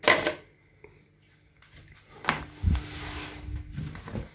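A sharp clack about a quarter second in as the glass snail trap knocks inside a plastic measuring jug. Later comes about two seconds of noisy handling sound with a few low thuds.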